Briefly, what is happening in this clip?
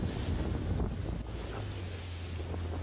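Wind buffeting the microphone over sea waves, filmed from a boat on open water, with the boat's engine giving a steady low drone underneath.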